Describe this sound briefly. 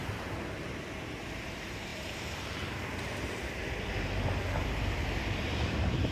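Wind buffeting the microphone at the waterside, with the river's water in the background.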